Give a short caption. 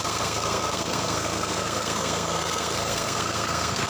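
A small vehicle's engine running steadily while travelling along a rough dirt road, with road and wind noise and a steady high whine above the engine note.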